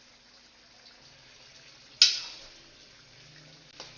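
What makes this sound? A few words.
cooking pot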